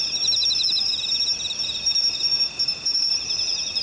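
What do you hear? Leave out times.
Chorus of singing insects in grassland.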